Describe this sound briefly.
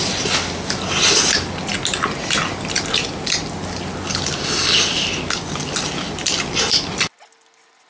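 Close-up chewing and biting of crispy fried chicken, with crunching.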